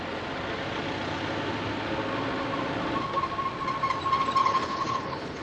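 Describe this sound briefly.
Street traffic.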